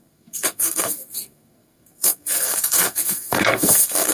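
Handling noise from opening a package: a few short scraping strokes of a blade cutting the tape around a cardboard box, a sharp click a little after two seconds, then continuous rubbing and scraping as the box and its styrofoam packing are pulled open.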